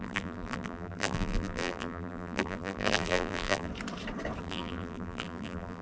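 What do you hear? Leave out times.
Blue jay foraging at a stone bowl feeder, its beak and feet making scattered clicks and taps on sunflower seeds and peanuts, with a few louder clusters of tapping.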